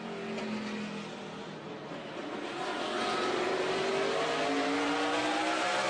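NASCAR Cup car's V8 engine heard from an onboard camera: at lower revs for the first couple of seconds, then rising steadily in pitch and getting louder as the car accelerates out of the corner onto the straight.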